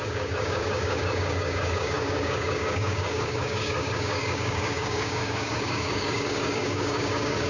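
Homemade wire stripper built from a metal roller/brake/shear machine, running steadily on its motor and belt drive while insulated copper wire is fed through its rollers, with a single knock about three seconds in.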